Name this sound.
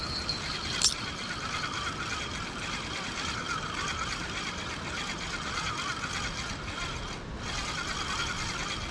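fishing reel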